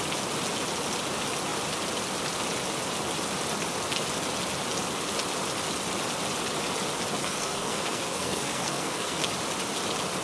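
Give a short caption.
Steady rain, an even hiss of falling water with a few louder single drops now and then.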